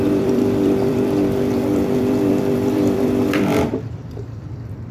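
Drain-jetting machine running steadily, an engine-driven pump with the hiss of water through the jetting hose. About four seconds in, the sound drops sharply after a click, leaving a low steady hum.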